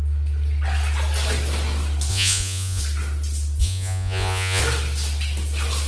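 Water splashing and running over skin as a person washes her face and body by hand, in irregular splashes starting about half a second in, echoing slightly in a small tiled bathroom.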